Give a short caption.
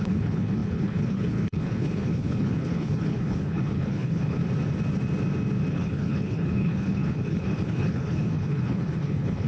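Cabin noise of a Boeing 787-8 airliner climbing after takeoff: a steady low rumble of jet engines and airflow heard from a window seat over the wing.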